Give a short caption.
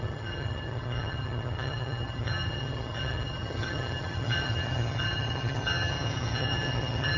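Passenger train moving slowly through the station: a steady, loud low diesel drone with rolling wheel noise.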